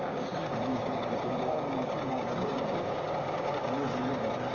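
Model train running on a layout, its small electric motor whirring steadily under the murmur of an exhibition-hall crowd.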